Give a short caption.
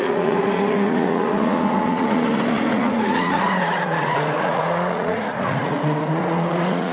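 Two Nissan S13 drift cars tandem drifting: their engines rev up and fall back over and over, with tyres squealing and skidding.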